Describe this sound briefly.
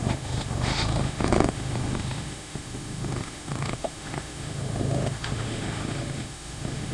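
Domestic cat purring loudly and steadily.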